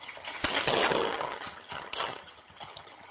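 Audience applauding: a burst of clapping that thins out and fades away over about three seconds.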